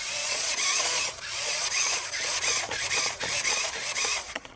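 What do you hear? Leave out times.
Huina 1573 RC dump truck's small electric motors and plastic gearboxes whining as the tipper bed lifts and the soil load slides out.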